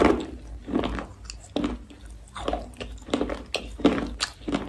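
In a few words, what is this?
chewing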